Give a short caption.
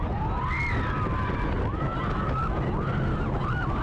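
Iron Gwazi roller coaster ride: heavy wind rushing over the microphone and the train's rumble on the track, with riders yelling and screaming throughout.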